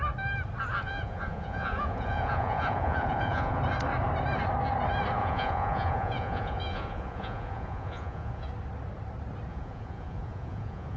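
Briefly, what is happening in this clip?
Canada geese honking.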